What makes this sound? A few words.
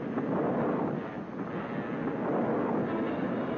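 avalanche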